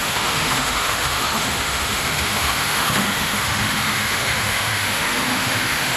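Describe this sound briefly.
A model electric locomotive and its coaches running on layout track: a steady, even rattle of small metal wheels on the rails with a light motor hum.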